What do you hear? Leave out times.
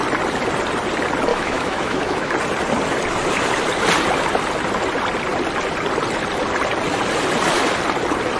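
Steady rushing noise like running water, swelling louder for a moment a few times.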